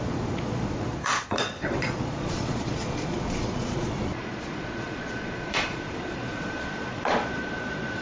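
Metal kitchenware being handled: a sharp metal clack about a second in, followed by a few lighter knocks, then two more knocks a second or so apart as a metal muffin pan is moved. A faint steady high hum joins from about halfway through.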